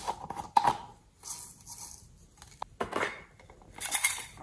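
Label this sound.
slime mixing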